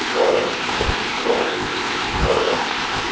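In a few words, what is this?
breathing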